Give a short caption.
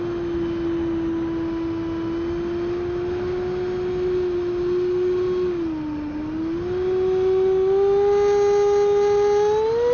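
80mm electric ducted fan of a Freewing Avanti model jet whining steadily in flight, its pitch following the throttle.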